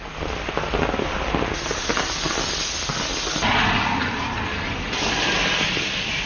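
Steady rain hissing on a wet street, fading in at the start; the hiss shifts abruptly in tone a few times.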